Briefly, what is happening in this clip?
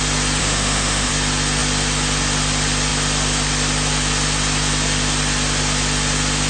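Steady, unchanging hiss with a constant low electrical hum beneath it, as from a recorder's noise floor or a running air conditioner or fan in the room.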